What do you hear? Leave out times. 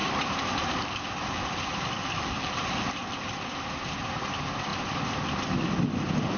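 Heavy rain falling in a thunderstorm: a steady, even hiss.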